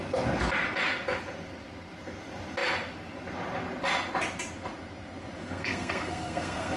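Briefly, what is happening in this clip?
Chopped vegetables sizzling in oil in a frying pan.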